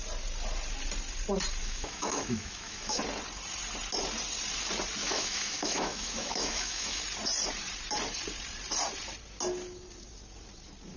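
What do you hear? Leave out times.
Perforated metal spatula scraping and knocking against a metal kadhai as boiled vermicelli is stirred into vegetables frying in oil, with a steady sizzle underneath.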